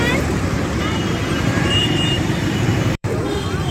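Steady road-traffic rumble with faint voices mixed in. The sound drops out abruptly for an instant about three seconds in and resumes as similar background noise.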